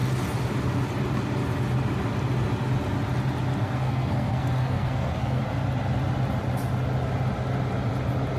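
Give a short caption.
A spoon stirring sweet-and-sour sauce in a glass measuring cup, with small clinks against the glass.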